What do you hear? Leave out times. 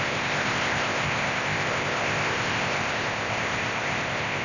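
Waterfall: a steady, loud rush of falling water that does not let up.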